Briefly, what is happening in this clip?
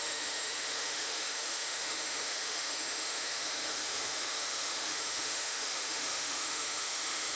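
Dyson Supersonic hair dryer running steadily, a constant rush of air with a faint high steady whine.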